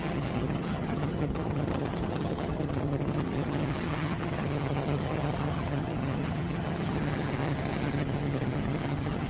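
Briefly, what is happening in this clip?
A pack of Ford Crown Victoria stock cars racing on a dirt track, several V8 engines revving up and down over each other.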